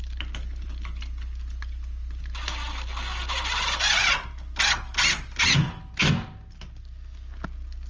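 A cordless drill driving screws into the shed's framing: one run of about a second and a half, then about five short spurts. A steady low hum sits underneath.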